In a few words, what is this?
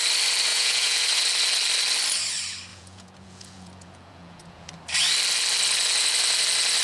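power drill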